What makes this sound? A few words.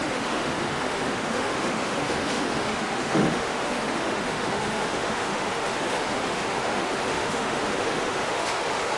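chalk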